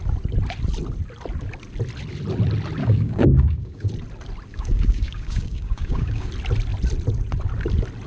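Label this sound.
outrigger canoe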